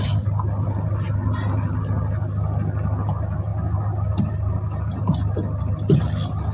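A boat's engine running steadily at low revs, with a few light knocks in the second half.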